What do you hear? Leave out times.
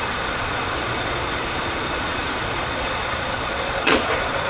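Steady insect chirring, a thin high drone with a faint pulse above it, broken by four sharp clicks or knocks.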